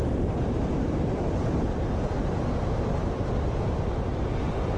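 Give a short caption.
Motorcycle riding along, wind buffeting the microphone over the steady running of the engine.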